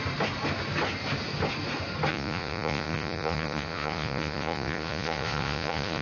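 Vintage stationary engine running, with a steady beat of evenly spaced knocks over a continuous low hum and hiss.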